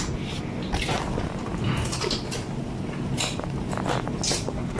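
Mouth sounds of someone eating boiled crab meat picked by hand: chewing and lip smacks, heard as short, scattered clicks.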